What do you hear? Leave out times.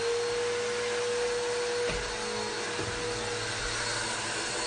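Vacuum cleaner running with a steady whine.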